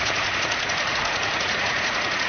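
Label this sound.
model steam locomotive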